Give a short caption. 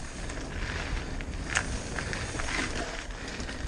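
Mountain bike riding fast over a dirt singletrack trail: tyres rolling on dirt under a constant low rumble, with many short sharp clicks and rattles from the bike over the bumps.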